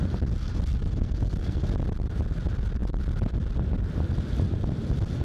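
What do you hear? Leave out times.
Heavy wind buffeting the microphone at high speed, over the steady rumble of wheels rolling on asphalt during a downhill longboard run.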